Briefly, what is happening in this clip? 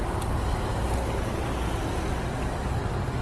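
Steady engine and road-traffic noise with a low hum.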